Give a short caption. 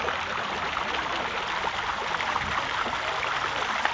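Garden fountain splashing steadily, its jet of water falling back into the basin.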